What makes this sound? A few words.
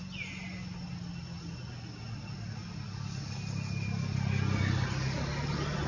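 vehicle engine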